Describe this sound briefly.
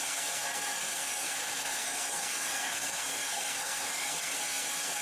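Handheld heat gun blowing hot air over a wet ink painting to dry it: a loud, steady rushing noise with a thin constant whine.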